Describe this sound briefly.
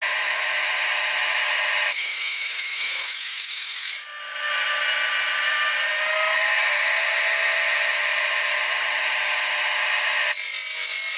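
Woodland Mills sawmill band-blade sharpener grinding the teeth of a band blade with its electric grinding wheel, tooth by tooth, running a bit slow on the sawmill's small battery. A steady grinding whine.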